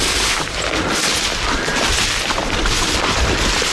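Footsteps brushing through tall wet grass, faint and steady.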